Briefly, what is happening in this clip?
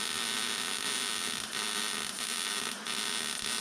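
Electric welding arc crackling and buzzing as a steel bracket is welded to a car's frame rail. It comes in three runs with short breaks, and the last run carries a low hum.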